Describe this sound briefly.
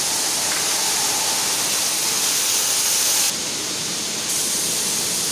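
Steady machinery noise of a wood-panel assembly conveyor line running.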